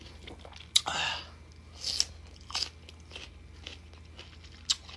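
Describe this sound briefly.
Biting into and chewing crisp unripe green mango slices close to the microphone: a string of sharp crunches throughout.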